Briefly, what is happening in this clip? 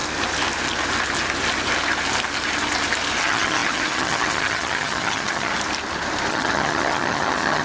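Scania R580 timber truck's V8 diesel engine running steadily at idle.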